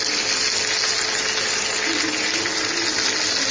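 Onion, capsicum and garlic with Schezwan sauce sizzling steadily in hot oil in a wok.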